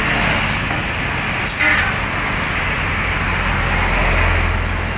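A large knife chopping into a skipjack tuna on a wooden log gives a couple of short knocks, the loudest about two seconds in. Under it runs steady engine-like background noise, with a low rumble that swells near the end.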